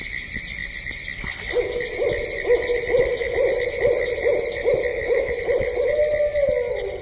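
Insects trill steadily in high, finely pulsing bands. From about one and a half seconds in, a low hooting call runs over them, pulsing rhythmically, then slides down in pitch and fades near the end.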